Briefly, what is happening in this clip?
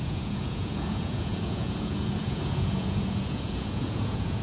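Chorus of dog-day cicadas: a steady, unbroken high whine from the treetops, over a low rumble of wind on the microphone.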